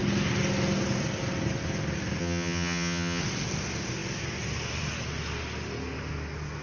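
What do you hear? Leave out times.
A motor vehicle passing by.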